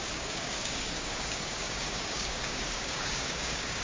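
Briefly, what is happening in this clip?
Heavy torrential rain pouring down onto a flooded paved street, a dense, steady hiss.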